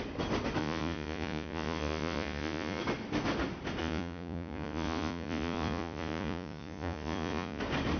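Freight train cars rolling past: a steady rumble of steel wheels on rail, with repeated clickety-clack as the wheel sets pass over rail joints.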